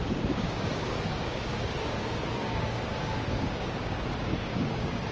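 Steady rush of Gulf surf breaking on a sandy beach, an even hiss with no distinct wave strokes.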